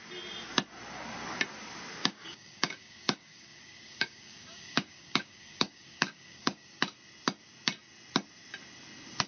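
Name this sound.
hammer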